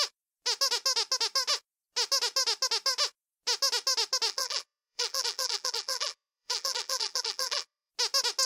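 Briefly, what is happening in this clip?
Squeaky dog toy being squeezed.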